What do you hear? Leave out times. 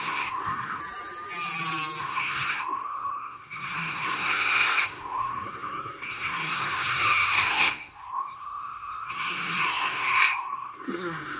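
Electric nail drill whining, its pitch sagging and recovering each time the bit is pressed against a hard poly gel nail, with a gritty grinding at each pass.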